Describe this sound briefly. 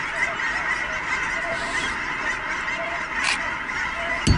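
A large flock of geese calling, a dense, continuous honking chorus. Scattered single sharp clicks run through it.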